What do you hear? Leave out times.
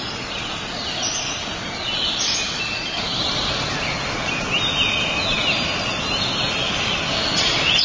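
Forest ambience of many songbirds calling over a steady background hiss.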